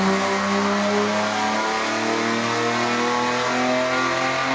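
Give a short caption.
BMW Z3 race car's engine running on a chassis dyno, held at a steady speed on the rollers with a high whine above it.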